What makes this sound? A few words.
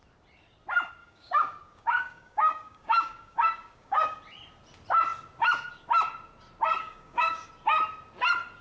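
dog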